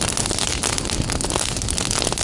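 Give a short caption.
Burning logs in a wood fire crackling.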